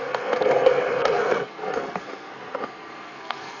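A small motor whirring steadily for under two seconds, typical of a camcorder's zoom motor as the view zooms out, with a few light clicks; then quieter, with scattered small clicks.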